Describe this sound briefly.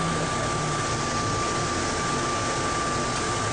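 Plane Train automated people mover running through its underground tunnel, heard from inside the car: a steady rumble and hiss of the moving train with a constant high-pitched whine.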